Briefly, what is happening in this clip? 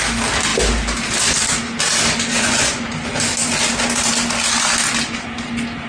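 A sheet of glassine paper rustling and crinkling as it is handled and laid over a pastel drawing, in several separate bursts.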